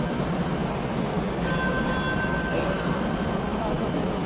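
TTC Flexity Outlook streetcar running through the underground station loop, a steady rumble of motors and wheels on rail. A little under two seconds in, a high-pitched tone sounds for about a second.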